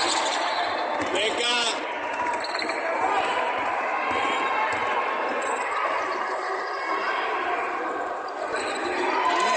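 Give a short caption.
Basketball bouncing on a hardwood court during live play, irregular dribbles and thuds, mixed with players' voices calling out in a large, echoing hall.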